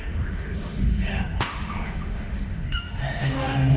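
A single sharp crack of a badminton racket striking a shuttlecock, about one and a half seconds in.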